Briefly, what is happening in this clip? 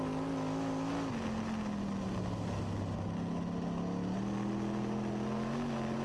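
Late model race car's V8 engine heard from inside the cockpit during racing laps.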